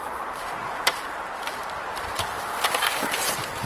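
Steady outdoor hiss on a camera microphone, with a sharp knock about a second in and a few lighter clicks and scrapes later: a snowboarder shifting his board on a wooden ramp deck before dropping in.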